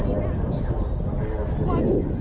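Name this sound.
horse hooves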